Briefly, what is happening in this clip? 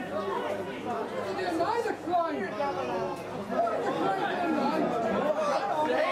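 Several people talking over one another, indistinct chatter with no single clear voice.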